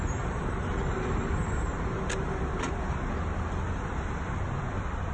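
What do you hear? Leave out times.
Steady road and tyre noise of highway traffic heard from inside a moving car.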